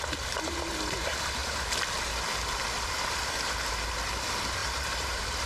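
Steady rush of a small rocky stream's flowing water, an even noise with a low rumble underneath.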